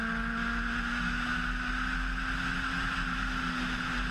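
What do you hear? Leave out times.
Honda CBR600RR's inline-four engine running at a steady cruise, its pitch rising and falling gently with the throttle, under a steady rush of wind.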